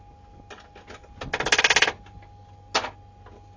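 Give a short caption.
Sharp knocks of a steel crowbar on wooden subfloor boards being pried up.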